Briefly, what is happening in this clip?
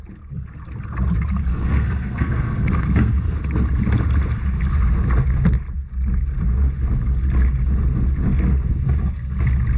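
Water rushing and splashing around a surf kayak being paddled through breaking waves, with a heavy, steady rumble of wind buffeting the kayak-mounted camera's microphone.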